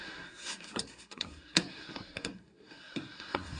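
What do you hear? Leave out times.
Hand-tool and parts handling under a furnace: irregular knocks, clicks and thunks as a nut driver is worked and a PVC vent pipe with a rubber coupling is pushed back onto the inducer outlet.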